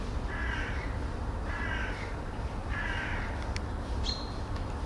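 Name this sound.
bird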